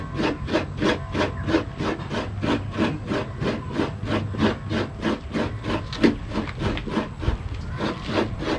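Coconut being scraped on a stool-mounted coconut grater: fast, even rasping strokes, about four a second, as the meat is shredded into the bowl below.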